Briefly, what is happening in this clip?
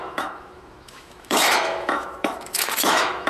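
A hammer driving a metal anchor, about a dozen irregular blows, each with a short metallic ring.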